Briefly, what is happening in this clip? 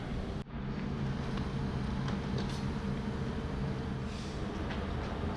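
Steady electric hum and rumble of a rack-railway train standing at the platform.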